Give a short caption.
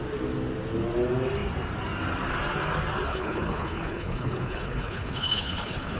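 City road traffic: cars and buses passing in a steady noise.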